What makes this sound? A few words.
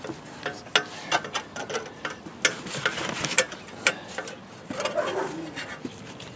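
tool handling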